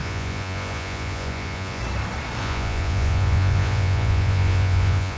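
1954 Ford F100's original inline-six engine idling with a steady low rumble. It grows louder about three seconds in and drops back suddenly near the end.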